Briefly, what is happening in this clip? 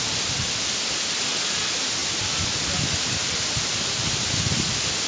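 The Mumlava waterfall pouring over rock ledges into its pool: a loud, steady rushing of falling water.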